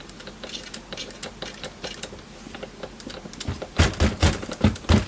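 Screwdriver working at a rusted, damaged screw in a metal case lid: faint scraping clicks, then from about four seconds in a run of loud sharp clicks, about four a second, as the bit fails to bite in the worn screw head.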